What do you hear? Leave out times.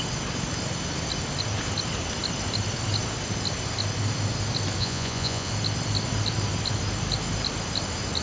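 Insects chirping steadily at a high pitch.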